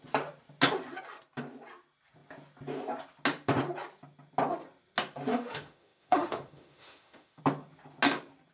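Metal ladle scraping and clanking against a metal karahi as chicken pieces are stirred, about a dozen irregularly spaced knocks and scrapes.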